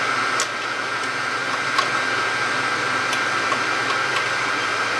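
Steady hiss of a machine blowing air, with a faint steady whine, and a few light clicks and knocks as the rotary attachment is set on the laser bed.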